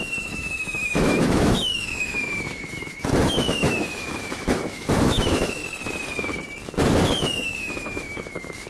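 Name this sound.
fireworks cake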